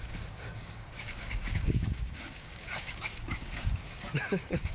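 A dog making short whines and yelps, with a quick run of them near the end, among scattered short clicks and knocks.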